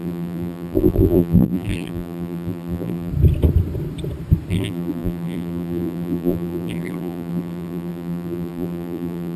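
Muffled underwater sound picked up by a submerged camera in a rock pool: a steady low rumble with a few sharp knocks and clicks, the loudest about one and a half seconds in.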